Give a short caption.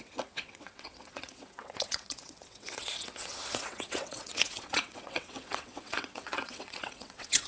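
A person biting into and chewing sauced chicken (Goobne Mala Volcano wings and drumstick), a dense, irregular run of small sharp clicks from the mouth and food.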